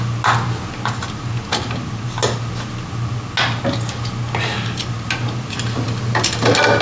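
Scattered sharp clicks and taps of a screwdriver on the terminal screws of a plastic keyless light fixture, with plastic-on-plastic knocks as the fixture and its wires are handled against the plastic electrical box, a quicker cluster of clicks near the end. A low steady hum runs underneath.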